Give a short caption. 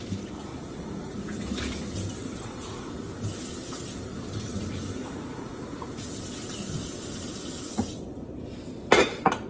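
Kitchen faucet running into a stainless steel sink while a mug is rinsed under the stream, the water splashing off the cup and into the basin.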